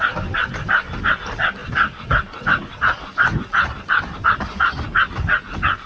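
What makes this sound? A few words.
dog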